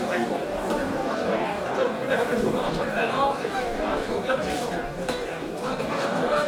Marché Central Rissani, Marokko - Marché Central Rissani
People chatting on the market in Rissani. Zoom H4
Sijilmassa, Morocco, March 2019